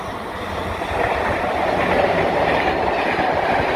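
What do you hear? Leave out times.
A Medway container freight train passing close by on the station track.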